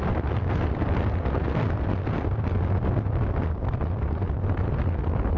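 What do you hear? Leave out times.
Loud, steady wind buffeting on the microphone of a camera mounted on a vehicle driving across a rough field, a continuous low rumble with hiss above it.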